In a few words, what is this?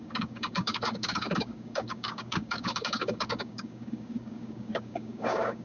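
keyboard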